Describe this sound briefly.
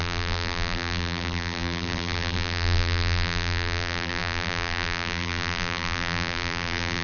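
Steady street traffic on wet roads, mainly the hiss of tyres on wet asphalt.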